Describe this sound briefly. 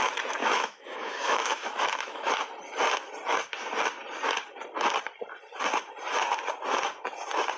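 Crunchy refrozen blended shaved ice being chewed in big mouthfuls.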